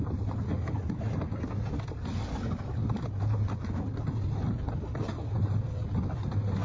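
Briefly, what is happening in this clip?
Double-shaft shredder running with a steady low hum, and a dense stream of crackling and crunching as its shaft cutters grab and break up plastic motor oil jugs.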